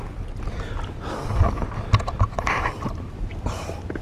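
Close rustling and scraping with a few light knocks, in three short bouts, as gear is handled on a fishing kayak.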